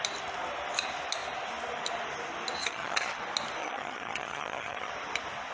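Metal spoon clicking and scraping against a glass bowl as soft cooked coconut burfi mixture is scooped out onto a glass plate: light, irregular clicks over a steady background hiss.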